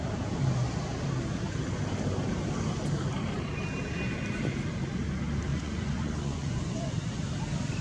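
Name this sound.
ambient noise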